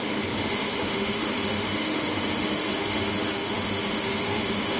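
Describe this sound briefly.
Metal lathe turning down an annealed cold chisel: the cutting tool chatters as it runs over the chisel's flats in an interrupted cut, over the steady running of the lathe.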